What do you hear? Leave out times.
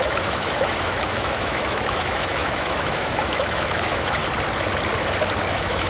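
Water flowing steadily in a continuous, even rush, with a low hum underneath that fades and swells.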